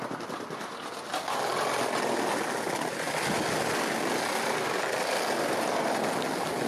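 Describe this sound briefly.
Steady rushing noise of vehicles.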